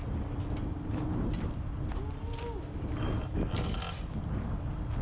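Rail bike, a bicycle with a front rail guide and an outrigger wheel, rolling along a steel rail: a steady rumble from the wheels with sharp clicks and rattles as it runs over the track. A short squeak comes about halfway through, and there is wind on the microphone.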